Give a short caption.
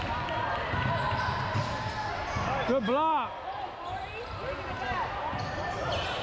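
A basketball game in a gym: a basketball bouncing on the court under steady, overlapping voices of players and spectators, with no single clear speaker.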